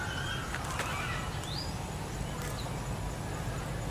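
A bird calling in short level notes and a few rising notes, with a few light clicks from hands handling the rattan snares and bamboo sticks of a chicken trap, over a low steady rumble.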